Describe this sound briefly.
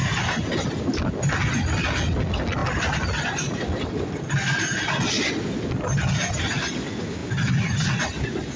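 Freight train rolling past, its cars' wheels clattering rhythmically over the rail joints.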